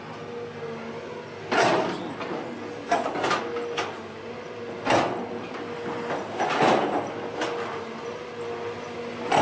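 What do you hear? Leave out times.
Long-reach excavator working.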